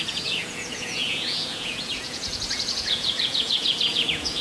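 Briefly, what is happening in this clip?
Birds singing in the trees.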